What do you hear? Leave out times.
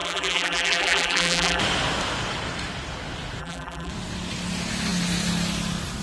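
A road vehicle passing.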